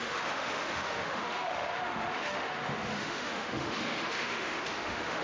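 Ice hockey game ambience in an indoor rink: spectators' voices mingle in the hall, with occasional sharp thuds from play on the ice.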